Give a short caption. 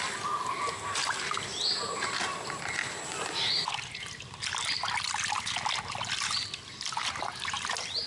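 Hands washing vegetables in a bowl of water: irregular splashing and sloshing, with water trickling off as they are lifted out.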